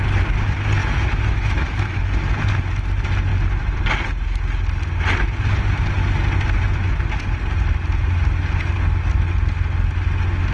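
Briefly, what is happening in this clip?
Mini cup race car's engine running steadily at low speed as the car rolls along a dirt and gravel surface, heard close up with a deep steady hum.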